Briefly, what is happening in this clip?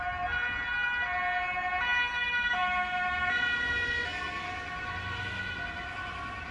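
Emergency vehicle siren sounding in alternating pitched notes.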